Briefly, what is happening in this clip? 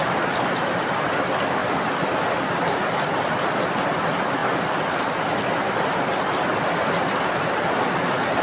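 Steady, heavy rainfall: an even rushing hiss with faint scattered ticks of drops striking, and no thunder.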